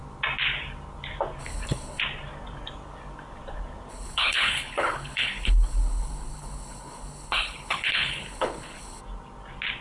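Snooker balls clicking during play: the cue striking the cue ball and balls knocking together, about ten short sharp clicks spread irregularly, the loudest about four seconds in.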